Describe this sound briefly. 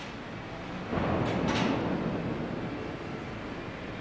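New York City subway train pulling slowly along the platform and braking toward a stop.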